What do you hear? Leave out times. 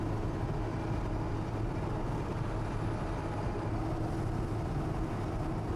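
Steady engine drone and road noise inside a vehicle's cab, cruising at highway speed.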